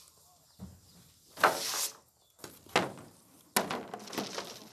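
Thin plywood sheets being handled and dropped: a low thud, then a loud flexing scrape and clatter, and two sharp knocks, the second followed by about a second of rattling.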